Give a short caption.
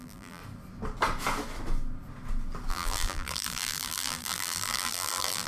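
Plastic wrapper of a hockey card pack tearing open and crinkling.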